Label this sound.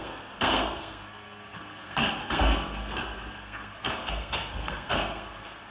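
spinning bar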